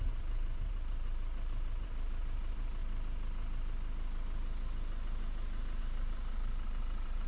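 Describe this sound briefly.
Jeep running on the road, a steady low engine and road rumble.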